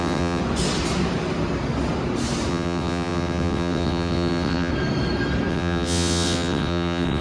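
Bombardier R62A subway train rolling along the station platform with a steady, loud rumble. A faint high wheel squeal comes in about three and a half seconds in, and there are four short bursts of hiss.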